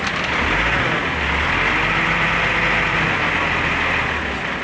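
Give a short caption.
Forklift engine running steadily.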